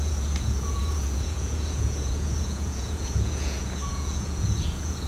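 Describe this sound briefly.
Insects trilling steadily.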